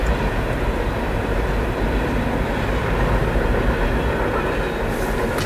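Freight cars rolling past: a steady rumble of steel wheels on the rails, with a couple of faint sharp clicks about four and a half seconds in.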